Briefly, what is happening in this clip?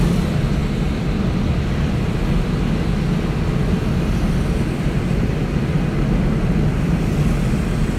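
Steady low rumble of a car on the move, heard from inside its cabin: engine and road noise.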